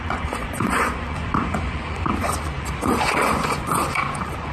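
A tennis ball bouncing, a sharp tap every half second to a second, the loudest about three seconds in, over a steady hiss of rain.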